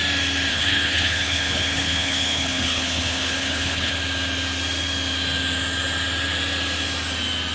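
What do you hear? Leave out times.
JCB electric rotary polisher with a foam pad running steadily on a car's painted bonnet: a continuous motor whine whose pitch wavers slightly as the pad is pressed and moved over the paint.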